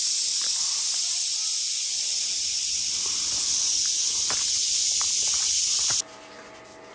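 A steady, high-pitched chorus of summer insects droning in woodland, with a few faint footsteps on a dirt trail. About six seconds in it cuts off suddenly, leaving quiet indoor room tone with a faint hum.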